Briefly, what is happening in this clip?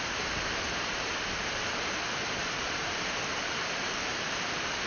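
Steady rush of flowing river water.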